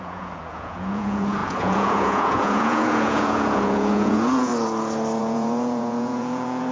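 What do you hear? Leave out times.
Historic rally cars passing one after another at full throttle, engines revving hard with rising pitch and sudden drops at gear changes. The sound jumps abruptly from one car to the next several times.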